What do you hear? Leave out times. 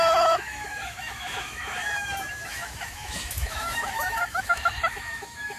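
Gamefowl roosters crowing and hens clucking, several calls overlapping.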